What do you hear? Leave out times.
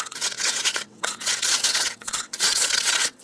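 Broken CRT glass shards scraping and clinking together as they are scooped by hand from a plastic bowl and dropped into a rubber rock tumbler barrel. The sound comes in irregular bursts of rattling with short breaks between handfuls.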